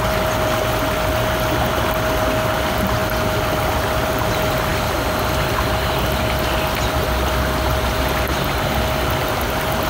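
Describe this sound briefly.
A boat under way: a steady motor hum with one constant whine over a rush of water and low rumble, unchanging throughout.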